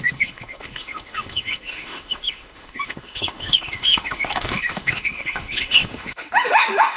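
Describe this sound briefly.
A flock of farmyard fowl clucking and chirping over a busy background.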